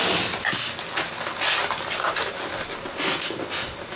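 Handling noise from a cardboard box tray holding a motherboard being turned around by hand: irregular rustling scrapes and light knocks, loudest right at the start.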